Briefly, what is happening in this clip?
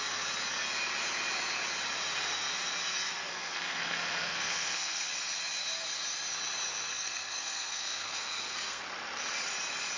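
Crane hoist hauling on the rope of a single-rope grab bucket, running steadily with a high mechanical whine and grind as it closes the bucket's jaws on a pile of sand and lifts it clear.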